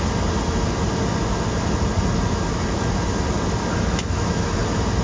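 Steady, even rushing hiss with a single sharp click about four seconds in.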